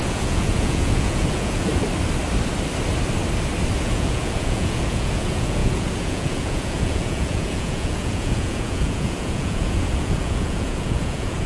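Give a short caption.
Wind buffeting the microphone: a gusty, rumbling rush that covers everything else.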